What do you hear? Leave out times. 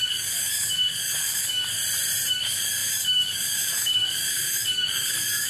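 Forest insect chorus: several layers of steady high-pitched buzzing and trilling.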